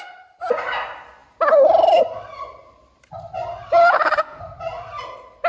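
Domestic white turkey toms gobbling: a rapid, rattling call repeated about four times, a second or two apart.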